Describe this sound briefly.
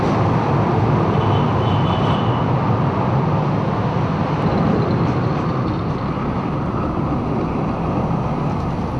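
A city tram (streetcar) passing by.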